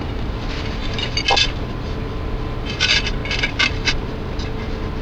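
Light metallic clicks and ticks of steel bicycle spokes being handled and threaded through the hub motor's flange and the rim, a few small clusters scattered through, over a faint steady hum.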